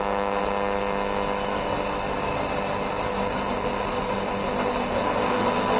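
A Golon radio on the AM band, tuned between stations around 900 kHz, giving a steady buzz over a hiss of static, with no programme heard.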